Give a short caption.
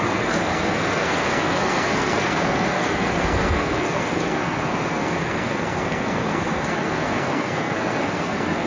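Heavy monsoon-style downpour: a steady, dense hiss of rain falling on the yard, paving and plants.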